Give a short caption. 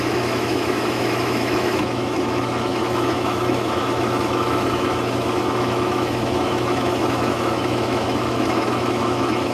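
Small benchtop metal lathe running steadily with a motor and gear whine while its tool takes the final cut, turning a 12L14 steel pin down to diameter.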